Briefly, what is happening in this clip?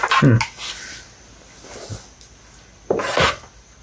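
Unboxing handling noise: scattered clicks and knocks as a Logitech G300S mouse, its cable and its cardboard box are picked up and set down.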